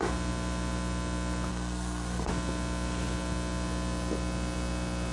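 Janggi pieces clicking as they are set down on a demonstration board: two sharp clicks, about a quarter second in and about two and a half seconds in, and a fainter one later. A steady electrical hum runs underneath.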